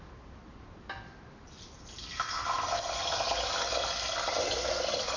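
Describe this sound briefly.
Diced onion and spices sizzling in a small stainless steel pan while a metal spoon stirs and scrapes, with many sharp clicks. After a sudden drop comes a quieter stretch of faint soft ticks as thick cooked dhal is stirred.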